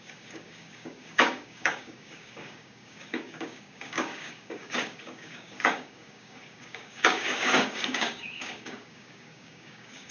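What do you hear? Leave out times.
A cat pawing and pushing at the closed wire-grille door of a plastic pet carrier, trying to get it open. The door rattles in irregular spells of sharp clicks and clatter, with short quiet gaps between.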